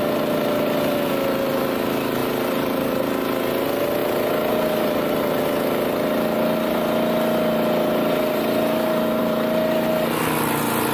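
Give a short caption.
Honda GX390 single-cylinder petrol engine of a BCS 740 two-wheel tractor running steadily while driving a flail mower. The engine note shifts a few times.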